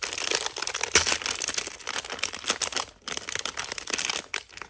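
Plastic blind bag crinkling and tearing as it is pulled open by hand: a dense run of crackles, with a sharper crack about a second in.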